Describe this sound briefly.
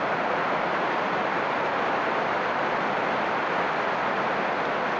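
Heavy rain falling steadily on wet, muddy ground and leaves: a constant, even hiss with no breaks.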